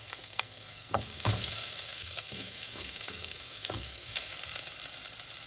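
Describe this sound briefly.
Chopped onions and garlic sizzling in hot cooking oil in a stainless steel pot, stirred with a wooden spatula, with scattered knocks of the spatula.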